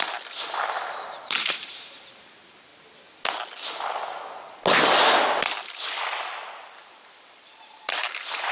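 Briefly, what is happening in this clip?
High Standard Sport King .22 LR semi-automatic pistol with its 6-inch barrel, fired shot after shot.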